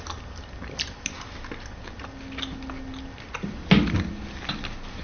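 Close-miked chewing and mouth sounds of people eating, with scattered small clicks and a louder brief mouth sound about four seconds in.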